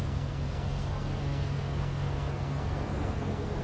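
Boat engine running steadily, heard from on board as a low rumble. A deeper steady hum over it eases about three seconds in.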